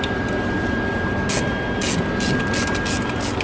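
Hand socket ratchet clicking in a quick, uneven run as it swings back and forth to back out a 10 mm water pump bolt. The clicking starts about one and a half seconds in, over a steady background hiss.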